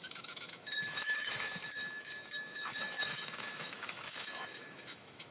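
A small bell on a bird dog's collar jingling as the dog moves through tall reeds. The tinkling starts about a second in, continues unevenly, and fades out near the end.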